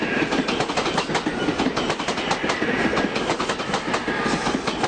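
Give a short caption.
Bombardier R142 subway train pulling into an elevated station: wheels clacking over the rail joints as the cars run past.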